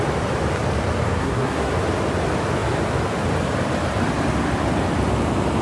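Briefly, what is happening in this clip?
Steady, even hiss of water, like flowing or falling water, with no breaks.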